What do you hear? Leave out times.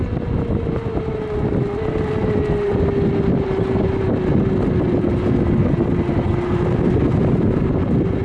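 250 W 24 V brushed DC motor of a recumbent trike's friction drive, whining steadily as it drives its screw-studded roller against the tyre.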